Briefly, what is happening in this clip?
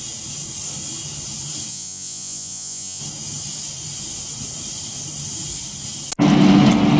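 Ultrasonic cleaning tank running with water in it: a steady high hiss with a faint rattle.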